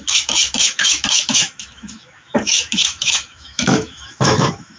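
Metal parts and hand tools clinking and knocking against each other as a starter motor's cover and fittings are put back together: quick runs of sharp clicks, with a heavier knock near the end.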